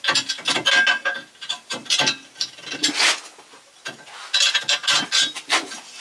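Hand-worked steel lever mechanism on a homemade table saw frame, clicking and rattling as it is moved back and forth. The clicking comes in three bursts and dies away to a few ticks near the end.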